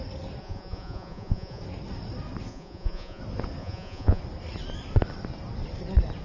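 Steady high-pitched insect drone. Three sharp knocks about a second apart, a little past the middle, are the loudest sounds.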